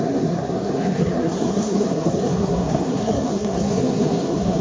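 Steady machine running noise, with a brighter hiss joining about one and a half seconds in.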